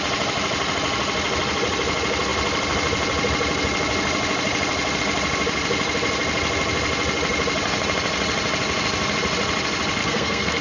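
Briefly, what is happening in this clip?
Multi-needle embroidery machine stitching lettering into a football boot.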